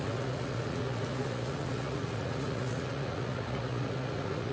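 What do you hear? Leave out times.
Steady low mechanical hum of a ventilation fan running at an even pitch, with no change in level.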